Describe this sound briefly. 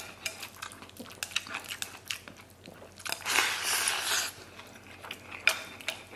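Chopsticks clinking and scraping against a ceramic bowl as rice is stirred and scooped: many short clinks throughout.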